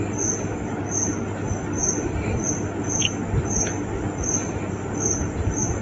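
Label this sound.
cricket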